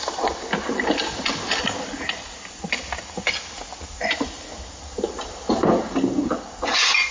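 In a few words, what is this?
clock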